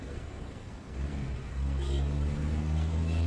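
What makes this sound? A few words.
truck engine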